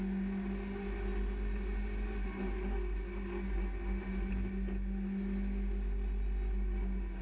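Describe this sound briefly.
BMW Compact race car's engine heard from inside the stripped cabin, pulling hard on track.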